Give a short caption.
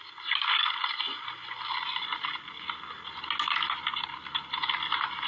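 Deer feeding at a feeder trough, heard through a small speaker: irregular clusters of rapid clicking and scraping as muzzles, feed and antlers knock against the trough. A faint steady low hum runs underneath.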